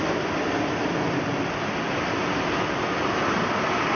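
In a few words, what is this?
road traffic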